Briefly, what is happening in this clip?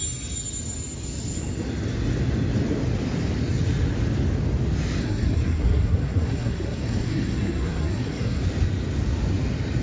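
Double-stack intermodal container train rolling past on well cars: a steady rumble of steel wheels on the rails, with a few brief high-pitched wheel squeals.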